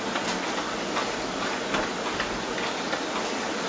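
Brush dabbing and stroking glue onto a paper speaker cone: faint, irregular light taps and scratches over low room hiss.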